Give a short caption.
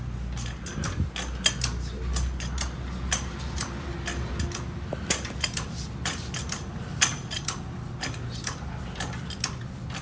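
Irregular light metallic clicks and ticks from handling a floor jack and its fittings under a truck's axle, over a low steady hum of shop machinery.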